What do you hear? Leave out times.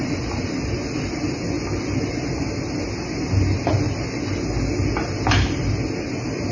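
Wooden spoon stirring a creamy sauce in a frying pan: a few light knocks and scrapes of the spoon against the pan.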